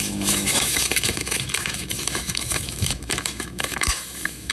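A sheet of paper being folded and creased by hand, with irregular crinkles and crackles, and a single sharp knock about four seconds in.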